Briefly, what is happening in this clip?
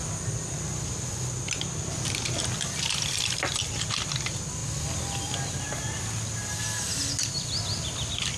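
Steady high insect drone over a low steady rumble.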